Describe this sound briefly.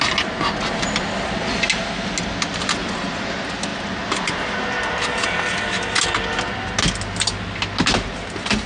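Plastic center-console trim panels and a pry tool clicking and knocking as the trim is worked loose to reach the All Terrain control module.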